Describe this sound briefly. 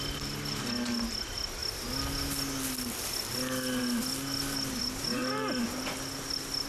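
Crickets chirping in a steady, rapid pulse.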